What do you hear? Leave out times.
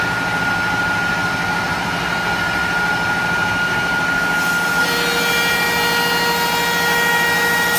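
AccTek AKM1325 CNC router's spindle running with a steady high whine and a low hum while its bit cuts a wood board.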